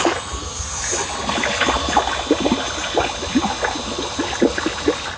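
A 12 V 775 DC motor metal water pump starting up with a short loud burst, then running with a faint steady whine while its jet of water splashes and gurgles onto the water surface.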